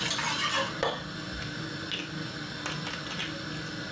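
Wire whisk stirring cornmeal porridge in a metal pot, scraping against the pot; a sharp clink about a second in, then quieter stirring with a few light taps.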